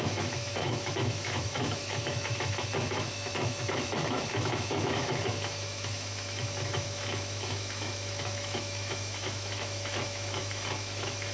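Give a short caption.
Tap shoes tapping out a tap-dance routine.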